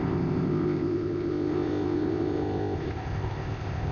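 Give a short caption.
Suzuki GSX-R750 inline-four motorcycle engine revving up and down, its pitch rising and falling through the manoeuvres, with several sudden pitch steps from gear changes or throttle blips.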